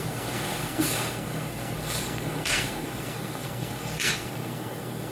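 A toddler's hand slapping a man's back: two sharp smacks about a second and a half apart, with a fainter one about a second in.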